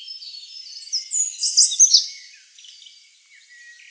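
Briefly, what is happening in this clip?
Birds chirping in quick high notes.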